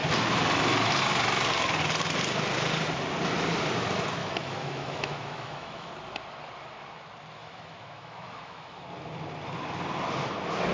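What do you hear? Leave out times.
Off-road motorcycle engines running and revving.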